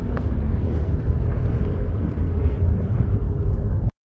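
Outdoor city street ambience: a steady low rumble, with a single sharp click about half a second in.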